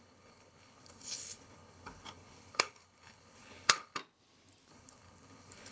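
Plastic stamping tools and an ink pad case being handled on a desk: a brief soft rustle about a second in, then a few light clicks, two of them sharp and about a second apart near the middle.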